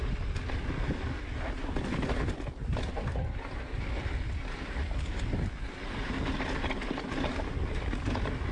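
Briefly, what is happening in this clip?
Wind buffeting the microphone while a mountain bike rides a dirt trail, with a steady low rumble of tyres and scattered clicks and rattles from the bike.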